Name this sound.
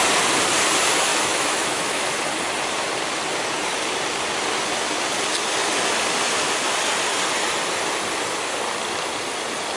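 waves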